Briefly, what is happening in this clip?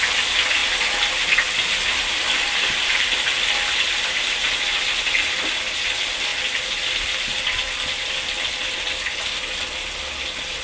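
Hot oil sizzling steadily in a steel wok as spice-marinated meat pieces fry, with small crackles and pops. The sizzle slowly dies down.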